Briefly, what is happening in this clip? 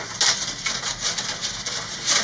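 Thin vacuum-formed plastic sheet crackling and clicking as it is flexed back and forth along knife-scored lines and snapped apart, in a run of irregular sharp clicks.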